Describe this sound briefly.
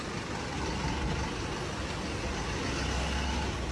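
Isuzu refrigerated light truck's diesel engine running as the truck drives slowly past.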